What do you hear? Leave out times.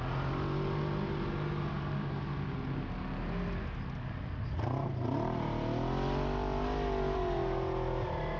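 Polaris RZR 1000 side-by-side's engine running as it drives over dirt.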